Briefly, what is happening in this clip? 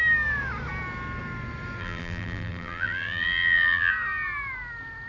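Domestic cats caterwauling in a standoff: long, wavering yowls that rise and fall in pitch and come more often as it goes on. Three short, sharp, loud bursts break in during the first two-thirds.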